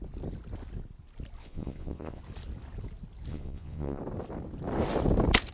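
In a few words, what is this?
shotgun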